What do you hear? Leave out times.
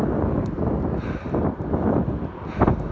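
Wind buffeting a phone's microphone.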